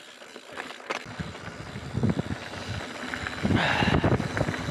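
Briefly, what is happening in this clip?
Wind buffeting the microphone of a camera on a mountain bike riding fast downhill, mixed with tyre and frame rattle over dirt and gravel.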